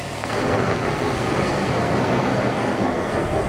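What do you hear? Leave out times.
Chevrolet Silverado ZR2 Bison's 6.2-litre V8 pulling under load as the rear tyres spin on loose rock and gravel, the truck held back at a rocky step for lack of grip.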